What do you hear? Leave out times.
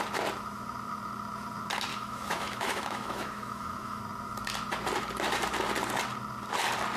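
Plastic packaging crinkling and rustling in irregular short bursts as the peeled-back lid film of an instant yakisoba tray is handled and a foil sauce packet is picked up and opened, over a steady faint hum.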